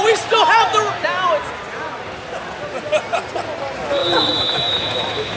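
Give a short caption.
Shouting voices echoing in a large gym.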